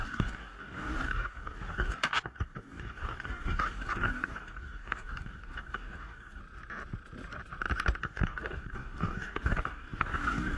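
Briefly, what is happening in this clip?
Dirt bike engine running under load, its pitch rising and falling over and over with the throttle, with frequent sharp knocks and rattles from the bike over rough ground.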